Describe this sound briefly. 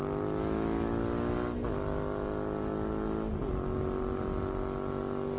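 Ducati Scrambler Nightshift's 803 cc air-cooled L-twin running through a Zard Zuma slip-on exhaust while riding.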